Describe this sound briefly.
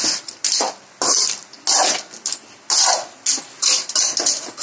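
A steel spoon scraping and stirring shell-on clams in an aluminium kadai.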